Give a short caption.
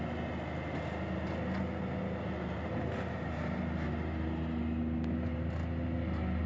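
Hitachi wheeled excavator's diesel engine running steadily under working load, with its pitch shifting slightly now and then. A few sharp knocks break in.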